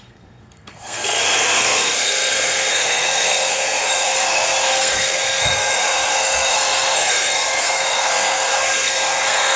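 Yiiho hair dryer switched on about half a second in, its whine rising briefly as it spins up, then running steadily with a loud rush of air and a high whine, blowing across wet acrylic paint.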